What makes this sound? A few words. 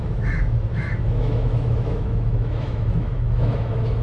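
crow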